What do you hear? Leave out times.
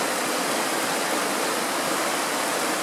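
Shallow mountain stream rushing over a stony bed and small riffles: a steady, unbroken sound of running water.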